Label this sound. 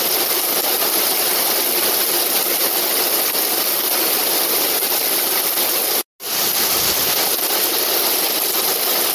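rain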